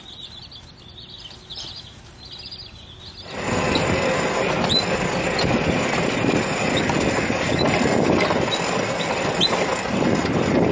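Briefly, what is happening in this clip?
A brood of baby chicks peeping, many short high chirps.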